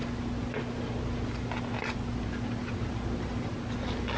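Light handling sounds of a dull hobby knife working a cut piece of bare metal foil off its paper backing sheet: a sharp click about a second in, a softer one about two seconds in, and a little rustle near the end, over a low steady hum.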